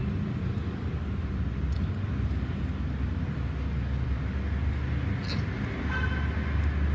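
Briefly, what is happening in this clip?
A steady low rumble of background noise.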